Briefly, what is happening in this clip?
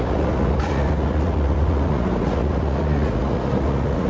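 A passenger train pulling out of a station, heard from inside its rear coach: a steady low hum from the running train, with a few light clicks of the wheels over rail joints.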